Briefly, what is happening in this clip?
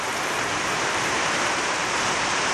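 Heavy rain pouring down hard onto a concrete yard and grass, a steady dense hiss.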